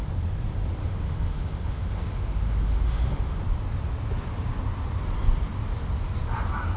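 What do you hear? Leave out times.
Scattered small clicks, taps and handling noises, as of copper wire being wrapped and bent around a bonsai trunk, over a steady low rumble. A faint high tick repeats steadily throughout.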